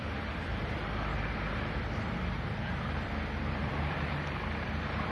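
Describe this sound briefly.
Steady low rumble with wind noise buffeting the microphone.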